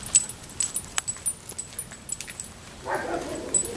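Footsteps on a dirt path and light clicking and jingling of a Rhodesian Ridgeback's collar and leash hardware as she is walked on a leash. About three seconds in, a dog gives a short call that falls in pitch.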